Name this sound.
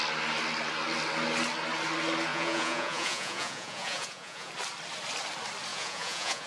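engine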